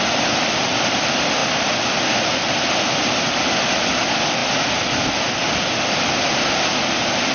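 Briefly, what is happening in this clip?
Creek water pouring over a small dam's spillway into a foaming plunge pool: a steady, unbroken rush of falling water.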